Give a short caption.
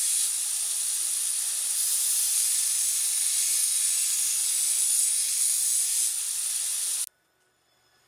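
Belt grinder running with a steel dagger blade held against the belt: a steady, high grinding hiss over a faint motor hum, swelling and easing as the blade is moved across the belt.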